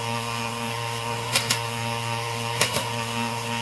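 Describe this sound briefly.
Steady electrical mains hum.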